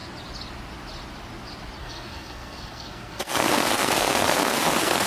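Forest ambience with faint, repeated short high chirps, then a sudden switch a little under three and a half seconds in to loud, dense, crackling heavy rain.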